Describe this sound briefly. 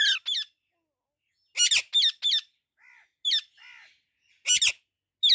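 Young Alexandrine parakeet giving loud, harsh squawks in quick runs of three to five calls.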